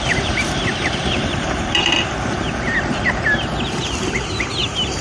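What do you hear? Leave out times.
Young chicks peeping.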